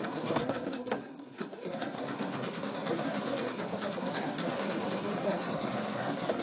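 Pfaff Creative 4.0 embroidery machine stitching, its needle running in a fast, even rhythm, with a brief lull about a second in.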